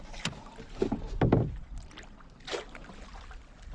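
Water splashing three or four times, loudest about one and a half seconds in, as a hooked northern pike thrashes at the surface beside the canoe and the landing net. The fish still has fight left in it.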